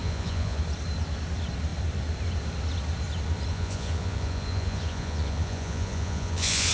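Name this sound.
locomotive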